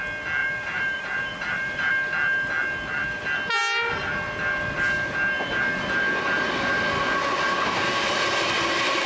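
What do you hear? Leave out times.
Level crossing bells ring in an even pulse while a passenger train hauled by an NR class diesel-electric locomotive, with six carriages, passes close by. The wheels make a steady rumble and clickety-clack that fades away as the last carriage goes.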